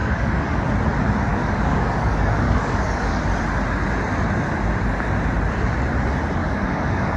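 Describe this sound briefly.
Steady low background rumble of outdoor noise.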